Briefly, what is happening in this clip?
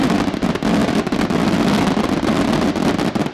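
Fireworks display firing a dense, continuous barrage: aerial shells bursting and crackling in quick succession with ground-launched pieces, the bangs overlapping with hardly a gap.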